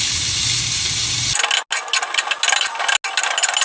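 Brussels sprouts and onion frying in hot fat in a cast-iron skillet: a steady sizzle, then from about a second and a half in a sharper, denser crackling and popping as tongs stir the pan.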